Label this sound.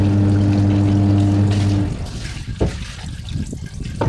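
washing machine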